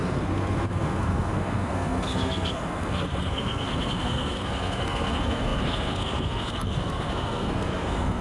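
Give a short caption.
City street traffic running steadily: engines and tyres.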